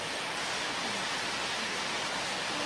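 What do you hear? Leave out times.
Several tezutsu hand-held bamboo-tube fireworks spraying at once: a steady, loud rushing hiss from the gunpowder jets.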